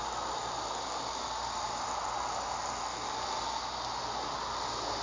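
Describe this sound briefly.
Maxshine garden-hose foam gun spraying soapy water and foam onto a car's body.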